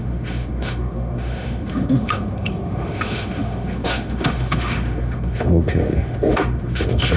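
A dog chewing a piece of raw beef marrow, with scattered small clicks and crunches of its teeth.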